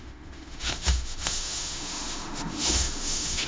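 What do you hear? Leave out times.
A paper bag being refolded and pressed flat by hand: irregular crinkling and rustling of the paper, with a few sharper crackles.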